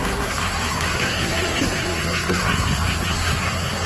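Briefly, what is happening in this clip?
2004 Ford Excursion's 6.0-litre Power Stroke diesel V8 idling steadily, a low even hum.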